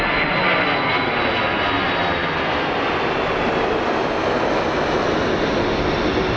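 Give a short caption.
Boeing KC-135 Stratotanker's four CFM56 turbofan engines at take-off power as the jet rolls, lifts off and climbs out overhead.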